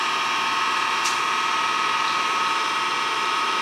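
A steady electrical hum with a high whining tone, and one faint click about a second in.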